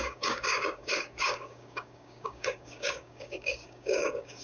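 Handheld lever craft punch clicking as it punches shapes from a sheet: a dozen or so short, sharp snaps at an uneven pace. The punch is not working smoothly.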